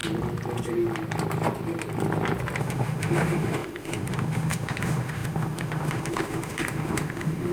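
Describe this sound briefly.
Cat eating wet food from a plastic pouch held in a hand: quick, irregular wet licking and chewing clicks over a faint, steady low purr.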